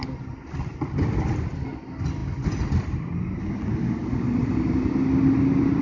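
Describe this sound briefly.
Mack LEU garbage truck with a Heil Curotto-Can arm: the diesel engine revs up and holds while the truck works a cart. A run of loud bangs and knocks follows as the cart is handled and emptied, with a brief high squeal among them.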